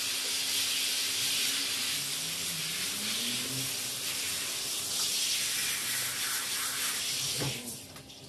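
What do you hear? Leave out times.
Handheld shower sprayer running steadily, water hissing as it sprays onto a small dog during a bath.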